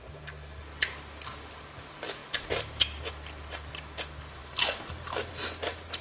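Raw cucumber slices being bitten and chewed close to the microphone: a run of short, crisp crunches, the loudest about five seconds in.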